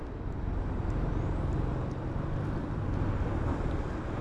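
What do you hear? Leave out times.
Riding noise from a Kymco Xciting S400i maxi-scooter in slow city traffic: steady wind and road noise with the engine running underneath.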